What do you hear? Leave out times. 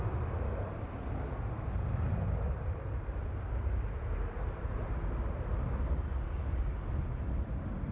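Boeing 737-800's CFM56-7B jet engines at taxi power: a steady low rumble with no break.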